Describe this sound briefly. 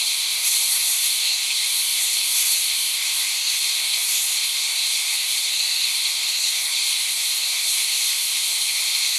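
TIG welding arc hissing steadily, a high, even hiss with a few brief brighter moments.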